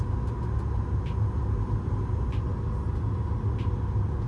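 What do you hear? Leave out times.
Steady cabin noise aboard a Boeing 737 MAX 8: a loud low rumble with a steady whine.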